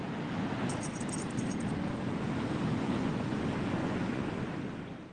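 Loud, steady rushing noise of breaking surf and wind at the shoreline, which cuts off suddenly near the end.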